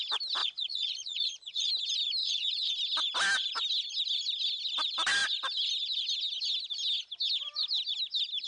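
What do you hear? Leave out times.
A brood of domestic chicks peeping continuously in a high, rapid chorus.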